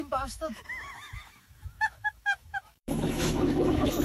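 A person's short, high-pitched frightened cries fade out just after a scream. About two seconds in come four quick high yelps in a row. The sound cuts off abruptly near the end and faint room noise follows.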